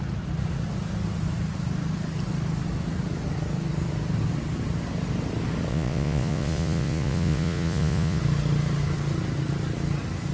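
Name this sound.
engine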